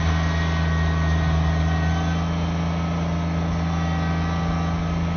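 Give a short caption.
Kubota BX23S sub-compact tractor's three-cylinder diesel engine running steadily as it drives through snow.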